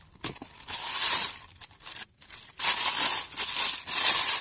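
Thin clear plastic bag crinkling and rustling as it is pulled by hand off a piston. The crinkling comes in two spells: a short one about a second in, and a longer one from about three seconds in.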